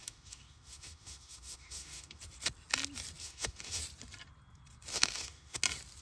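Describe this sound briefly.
A metal digging blade scraping and crunching into earth and dry bamboo leaf litter around a bamboo shoot, in irregular strikes and scrapes as the soil is dug away.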